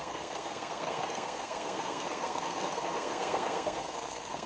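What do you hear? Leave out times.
Steady rain falling, a continuous hiss, with irregular low rumbling gusts throughout.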